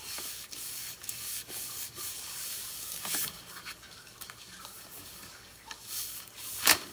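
Paper and card being handled and rubbed on a work surface: soft rustling with scattered light taps, and a sharper tap about six and a half seconds in.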